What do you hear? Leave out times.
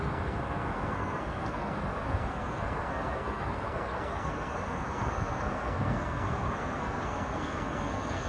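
TEM2 diesel-electric shunting locomotive running steadily as it pulls a train of sand wagons slowly forward, a continuous engine drone with faint thin high tones above it.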